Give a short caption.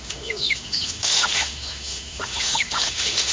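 Chicks peeping in quick, short falling chirps while an adult chicken clucks, with a few brief rustles of dry leaves as they scratch and peck.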